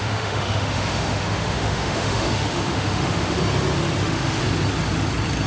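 Steady road traffic noise from cars passing on the street, with a low hum underneath.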